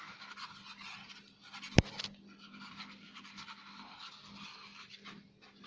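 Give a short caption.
Metal spatula stirring and scraping wet dental stone paste against the sides of a rubber mixing bowl, a rasping scrape that keeps breaking off and starting again, with small clicks.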